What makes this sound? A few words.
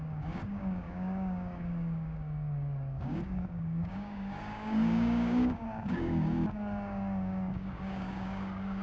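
car engine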